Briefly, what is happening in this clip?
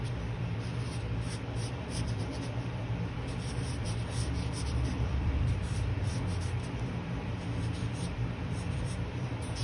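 Colouring strokes on watercolour-painted paper: a drawing tip scratching in short, irregular strokes over a steady low hum.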